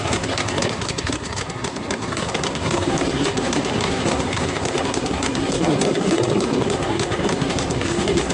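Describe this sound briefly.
Miniature 7¼-inch gauge steam locomotive running along the track with the driver aboard.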